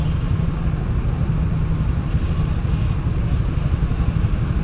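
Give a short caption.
Steady low rumble heard from inside a stationary car's cabin: its idling engine, with road traffic crossing in front.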